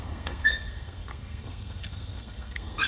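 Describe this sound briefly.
A worked-up dog whining in short, high, upward-sliding yelps, about six of them spread through the stretch. A few sharp clicks come in between as chilli peppers are snapped off the plants.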